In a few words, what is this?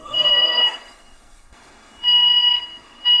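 fire alarm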